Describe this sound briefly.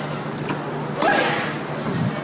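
Tennis ball struck by racquets.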